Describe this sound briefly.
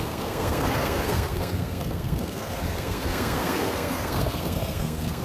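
Wind blowing across the microphone: a steady rushing noise with low buffeting that swells and eases in gusts.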